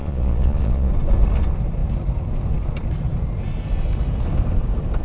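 Subaru Forester driving on a gravel dirt road, heard inside the cabin: a steady low rumble of tyres and engine, with a few light ticks.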